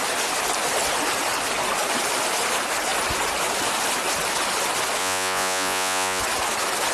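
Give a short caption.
Shallow mountain stream running over rocks in a riffle, a steady, even water sound.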